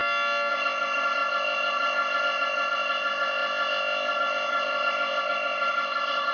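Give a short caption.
Federal Signal 2T22A two-tone outdoor warning siren sounding its steady Full Alert signal for a monthly test: a loud, constant chord that holds its pitch without rising or falling.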